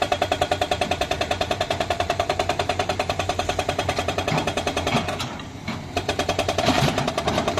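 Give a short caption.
Hydraulic rock breaker on a JCB excavator hammering into stone in rapid, continuous blows, stopping for a moment several times and starting again.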